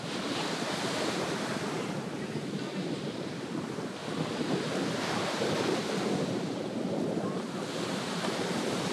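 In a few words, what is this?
ocean waves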